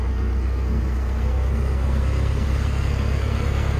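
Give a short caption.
Vehicles driving past, among them a flatbed tow truck.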